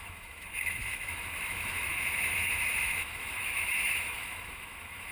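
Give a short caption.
Wind rushing over the microphone of a paraglider climbing on a winch tow.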